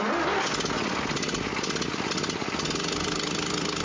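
International B-414 tractor's gasoline engine starting on a jump-starter boost after a dead battery: it catches at once, climbs in speed for about half a second, then runs steadily.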